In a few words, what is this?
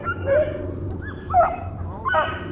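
beagle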